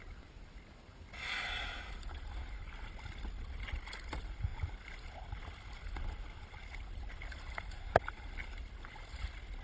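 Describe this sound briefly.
Blue whale blowing close by.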